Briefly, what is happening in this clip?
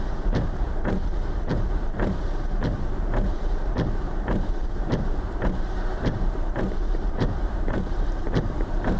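A car driving on a wet road: a steady low rumble with a haze of road noise, and many short, sharp ticks throughout.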